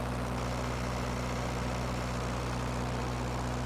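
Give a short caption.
Perkins four-cylinder diesel engine of an FG Wilson 40 kW generator set running at a steady speed.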